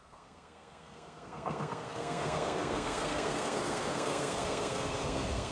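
An electric multiple unit train passing close by at speed, its wheels running on the rails. The sound builds from about a second in, stays at full level through the middle as the cars go by, and eases off near the end as the train moves away.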